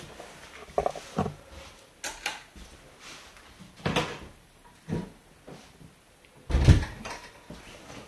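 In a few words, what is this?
knocks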